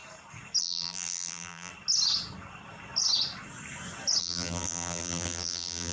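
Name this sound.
bird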